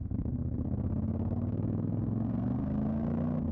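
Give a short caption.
Triumph Scrambler 1200 XC's parallel-twin engine running at low road speed.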